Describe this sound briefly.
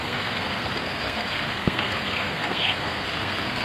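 Steady rain falling, a continuous even hiss.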